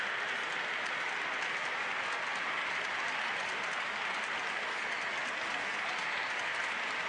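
O gauge model freight train's metal wheels rolling along three-rail track as the cars pass close by, a steady even rushing noise.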